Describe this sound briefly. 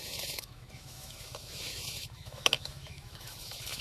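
Raw biryani rice being scraped by hand out of a metal bowl into a pot of hot water: grains rattling and sliding in.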